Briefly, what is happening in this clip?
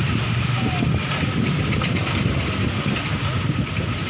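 Wind buffeting the microphone, with road noise, on a moving bicycle.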